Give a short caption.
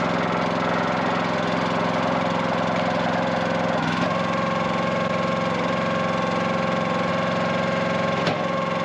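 Small gas engine of a CountyLine hydraulic log splitter running steadily. Its note shifts a few times.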